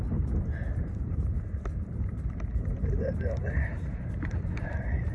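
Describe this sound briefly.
Wind buffeting the phone's microphone, a heavy, uneven low rumble, with small clicks from handling fishing line and lures.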